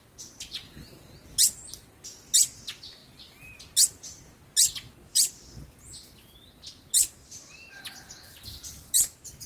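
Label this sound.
songbird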